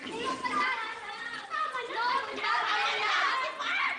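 Several young people's voices, loud and overlapping, with no clear words. Near the end a rush of water from a urinal flush starts under them.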